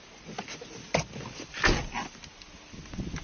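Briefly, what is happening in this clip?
A car door being opened and shut: a run of clicks and knocks over a low rumble.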